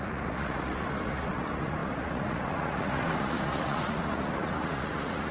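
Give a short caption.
Airbus A380's four jet engines at takeoff thrust during the takeoff roll.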